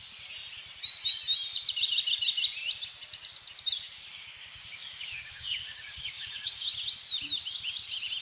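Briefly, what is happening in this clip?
Several songbirds singing together in the morning.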